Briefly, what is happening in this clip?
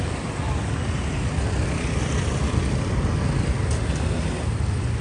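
Road traffic, a steady rumble of passing vehicles, with indistinct voices.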